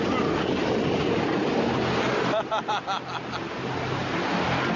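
Surf breaking on a sandy beach: a steady rush of waves. Brief voices come in about halfway through.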